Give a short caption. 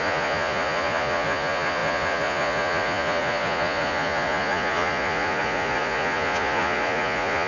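Freight train of covered hopper cars rolling past, with steady wheel-and-rail noise and a steady high-pitched whine over the first part.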